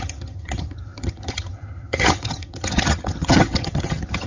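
Foil trading card pack torn open by hand and peeled back, the wrapper crinkling and ripping in irregular bursts, loudest about two seconds in and again about three and a half seconds in.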